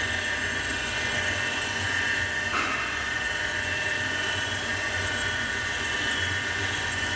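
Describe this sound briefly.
Kia SKT-21LM CNC turning center running a live-tool milling cut: a small end mill in the turret's powered spindle cuts into a metal ring held in the chuck. The machine gives a steady whine of several held tones.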